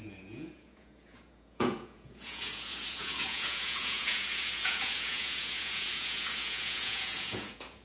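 A sharp knock, then a kitchen tap runs for about five seconds, water hissing steadily into a stainless-steel sink, and is shut off near the end.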